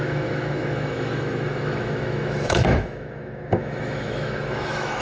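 Steak sandwich on an electric contact grill: a steady hum with a hiss, then a loud metal clatter about two and a half seconds in, after which the hiss falls away, and one sharp click a second later.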